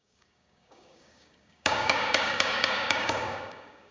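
A sudden series of loud knocks, about six in a second and a half, over a ringing tone that fades near the end.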